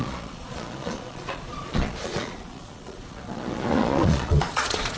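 Small knocks and clicks of makeup containers and brushes being handled on a tabletop: a knock about two seconds in, a few more a little after four seconds, and light clicks near the end.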